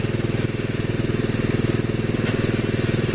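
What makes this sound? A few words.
tractor engine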